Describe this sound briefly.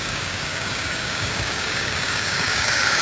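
OO gauge model trains running on the track.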